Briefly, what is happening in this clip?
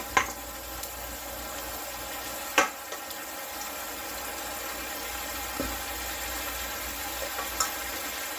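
Sauce sizzling steadily in a cast-iron tagine on the stovetop, with a few sharp clicks of metal tongs against a stainless steel bowl and the pot as chicken pieces are put back in.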